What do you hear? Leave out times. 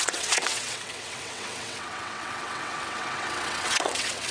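A car engine running slowly while its tyre rolls over and crushes plastic toys and sealed snack and drink packets, giving sharp cracks and pops.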